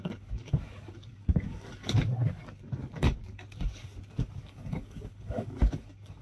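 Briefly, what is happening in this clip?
Cardboard parcel being opened and its packaging handled: irregular rustling, scraping and small knocks.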